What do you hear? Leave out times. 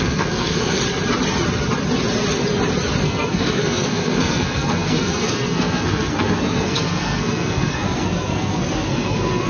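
Facial tissue bundling machine and its conveyors running.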